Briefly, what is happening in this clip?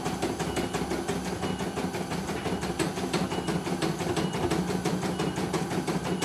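CNY E900 computerized embroidery machine stitching a design: a fast, steady stream of needle clicks over the hum of its motor.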